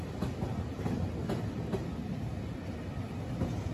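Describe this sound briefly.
A multi-car train made up of a 731 series electric set and a KiHa 261 series set passing close by, with a steady running rumble and the wheels clicking over rail joints.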